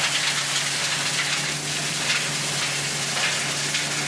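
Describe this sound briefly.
Tractor engine running under load as it drives a tractor-mounted branch shredder with a side feeder, chewing through pruned lemon-tree branches: a steady crackling and snapping of wood over the engine hum.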